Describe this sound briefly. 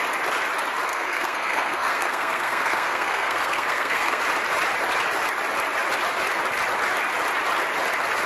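A large audience applauding: dense, even clapping that keeps up without a break.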